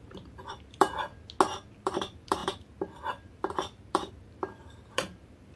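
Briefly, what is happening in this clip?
Metal spoon clinking and scraping against a glass bowl while scooping red bean porridge.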